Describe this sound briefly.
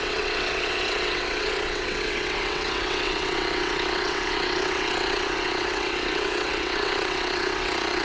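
Cordless electric pet clippers running steadily while they are worked through a small dog's coat.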